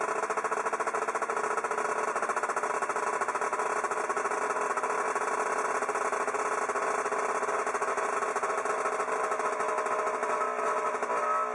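Older Johnson/Evinrude two-stroke outboard engine running steadily with its cowling off. The note wavers slightly near the end.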